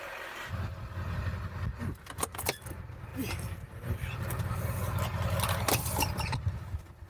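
Low rumble of wind buffeting the microphone, starting about half a second in and easing near the end, with several knocks and clunks of boots on the snowy wooden steps up to the camper door.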